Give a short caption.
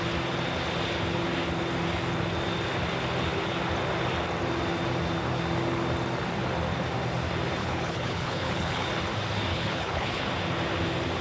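Propeller engine of a GameBird GB1 aerobatic monoplane, a six-cylinder Lycoming, droning steadily as it flies aerobatic figures, with slight shifts in pitch.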